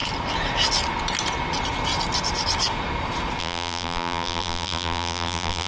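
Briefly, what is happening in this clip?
Hand scraper rasping over the exhaust-port face of a Cat 3406E cylinder head, in quick, uneven strokes, scraping off old manifold gasket residue.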